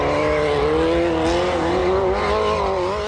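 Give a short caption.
Stunt motorcycle engine held at high revs.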